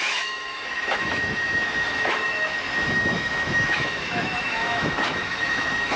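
Passenger railroad coaches rolling slowly past, their steel wheels squealing in a steady high tone over a low rumble, with a click from the wheels over the rail joints about once a second.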